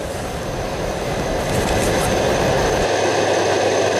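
Steady outdoor background noise from a field reporter's open live microphone, a mix of low rumble and hiss that grows slightly louder; the low rumble drops out about three seconds in.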